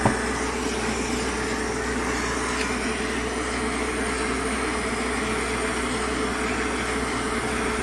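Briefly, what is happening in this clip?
Steady hiss of a butane hot-air soldering tool blowing on circuit-board pads to soften the solder and free an old LCD ribbon cable.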